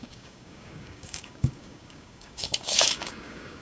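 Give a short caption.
Light handling noises as a steel tape measure is set out along a plastic figurine: a few small clicks and a soft knock.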